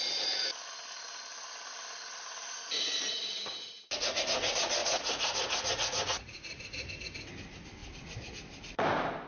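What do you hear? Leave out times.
A few knocks and scrapes of metal being handled.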